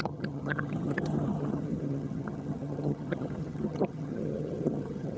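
Sea water sloshing and splashing around a kayak, with irregular sharp splashes and wind noise on the microphone.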